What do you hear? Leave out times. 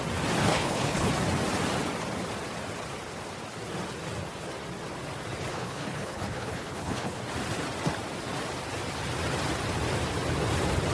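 Ocean surf: waves breaking and washing over a seawall promenade.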